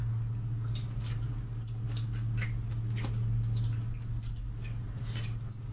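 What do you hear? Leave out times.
Crayfish shells cracked and pulled apart by hand and the meat chewed: many short, sharp clicks and crackles scattered irregularly over a steady low hum.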